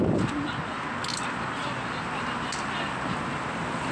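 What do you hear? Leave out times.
City street ambience.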